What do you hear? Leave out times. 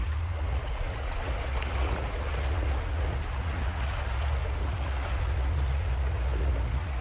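A boat's outboard motor running steadily under way, a constant low drone under the rush of water and wind.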